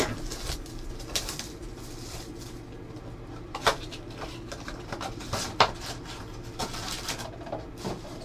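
A Panini Prizm basketball blaster box being handled and torn open by hand: cardboard and wrapper rustling and tearing, with scattered sharp clicks and light knocks on the table over a faint low hum.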